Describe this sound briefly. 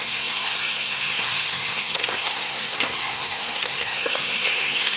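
Steady hiss with scattered faint light taps.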